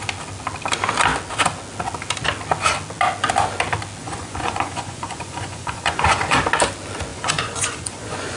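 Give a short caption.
Irregular light clicks and taps of a red wire and fingers against a plastic modular switch board as the wire is pushed into a switch terminal.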